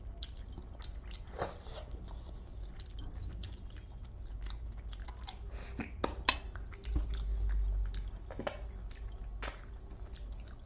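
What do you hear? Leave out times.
Close-up sounds of a man eating fish masala with his hands: chewing, mouth and finger sounds in the wet curry. Scattered clicks and clinks run through it.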